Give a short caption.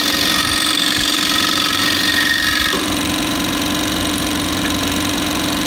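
Scroll saw running steadily with its motor hum, the blade cutting through small pieces of wood. The cutting sound comes and goes in several stretches as the workpiece is fed and turned.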